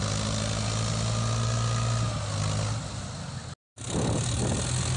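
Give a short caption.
Mahindra 575 DI tractor's four-cylinder diesel engine running hard, its pitch rising and falling with the throttle as it pulls a loaded trailer through soft mud.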